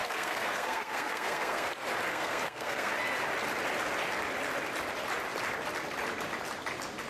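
Large crowd applauding steadily in a gymnasium, with a few faint voices calling out; the clapping eases slightly near the end.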